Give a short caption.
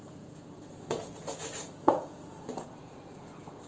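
Hands salting and handling striped-peeled eggplants: soft, scattered rubbing and tapping sounds.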